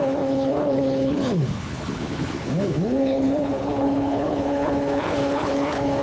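Stand-up race jet ski engine running at high revs under full throttle. It drops away for about a second around one and a half seconds in as the throttle is let off, then revs back up to a steady high pitch.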